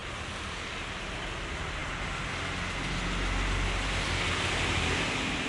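A road vehicle passing by, its engine and tyre noise with a low rumble swelling to a peak about two-thirds of the way through, then fading.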